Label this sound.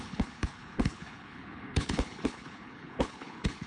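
fireworks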